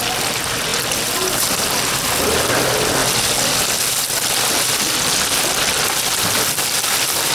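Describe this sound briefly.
Food deep-frying in a vat of hot oil: a steady sizzle with scattered small crackles.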